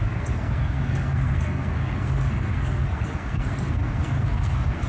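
Outdoor ambience: a steady low rumble with faint small-bird chirps repeating a few times a second.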